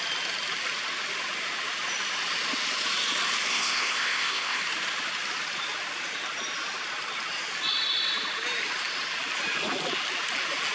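Steady forest background hiss, with a brief high chirping call about seven and a half seconds in.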